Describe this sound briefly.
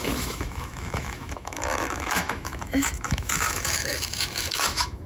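Cardboard door of an advent calendar being picked and torn open by fingers: scattered scratching and tearing with sharp clicks.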